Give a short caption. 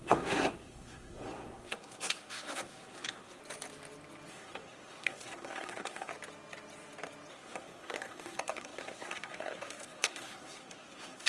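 Irregular small metallic clicks and clinks of a steel socket pressing and tapping on a steel mesh patch, holding it down in the softened polyethylene of a water tank while it sets.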